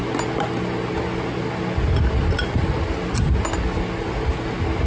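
A steady mechanical hum with a few light clicks and clinks of transmission parts being handled. From about two seconds in there are low, uneven bumps and rumbles.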